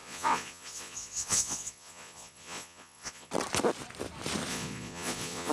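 Sharp clicks and knocks of climbing hardware, carabiners and a pulley on a tensioned rope traverse. The loudest knocks come in a quick cluster about three seconds in, with short calls from voices near the start and the end.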